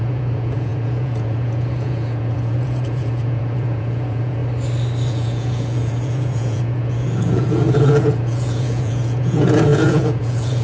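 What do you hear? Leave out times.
A D2 steel knife blade, clamped in a DMT Aligner guide, is drawn across a King K80 whetstone in rasping sharpening strokes.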